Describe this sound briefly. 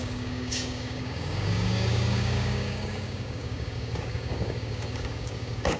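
Freightliner M2 McNeilus rear-loader garbage truck working: the engine speeds up and drops back for the hydraulic cart tipper and packer.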